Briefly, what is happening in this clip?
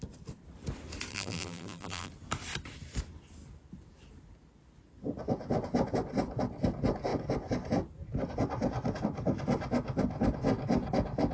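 A coin scratching the coating off paper scratch cards in fast back-and-forth strokes, in long runs broken by pauses. Between runs come lighter scrapes and sharp clicks as the cards are handled.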